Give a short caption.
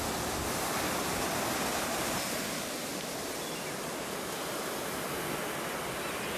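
Ocean surf breaking and washing up on a sandy beach, with wind on the microphone.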